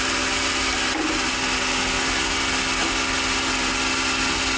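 Suzuki Multicab engine idling steadily, with a short metallic clink of a hand tool about a second in.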